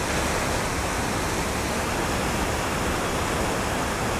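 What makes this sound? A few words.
ocean surf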